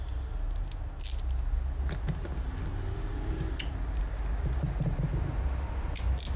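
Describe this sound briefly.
Scattered small metallic clicks and taps from a spanner working a nut on a Bing carburettor, over a steady low hum.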